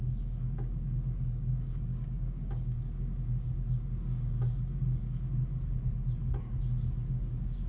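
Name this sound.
brazing torch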